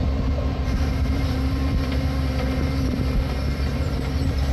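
Engines of a road roller and a small pickup truck running with a steady low drone, with scattered clicks and knocks as the pickup's tyres roll over the rough dirt and gravel road. A sharper knock comes right at the end.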